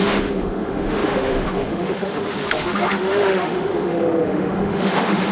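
Small waves lapping and washing up onto a sandy shore, swelling and fading every second or two, over a steady low hum.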